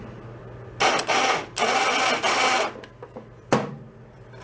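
Small electric ATV winch powered straight from a jumper pack, its motor and gears running in two loud bursts about a second in, then a sharp click near the end. It still works after sitting unused for a long time.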